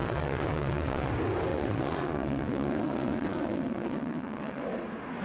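Belgian Air Component F-16 Fighting Falcon's Pratt & Whitney F100 turbofan heard from the ground during a display pull-up: loud, steady jet noise.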